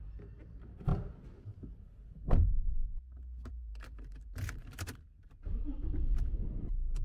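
Keys clicking and jangling at the ignition of a Toyota Land Cruiser Prado, with a few sharp clicks as the key goes in and turns. About five seconds in, the engine starts and runs steadily at idle.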